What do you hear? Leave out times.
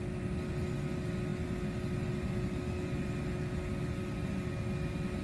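Handheld angle grinder grinding on a steel pipe joint in two bursts.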